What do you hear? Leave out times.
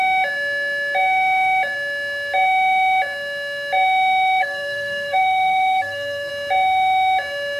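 Railway level-crossing warning alarm from the signal's loudspeaker, sounding a two-tone hi-lo chime.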